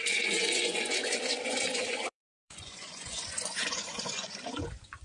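Water pouring from a tap into a wide metal basin, splashing as the basin fills. The sound cuts out briefly about two seconds in, comes back quieter, and fades just before the end.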